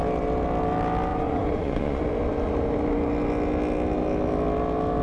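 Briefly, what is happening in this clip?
Yamaha R1 sportbike's inline-four engine under way, its pitch rising and falling with the throttle through the bends.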